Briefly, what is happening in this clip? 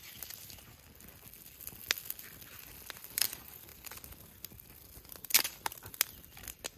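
Birch bark tinder crackling and popping as a small campfire catches, sharp irregular pops over a low rush of flame.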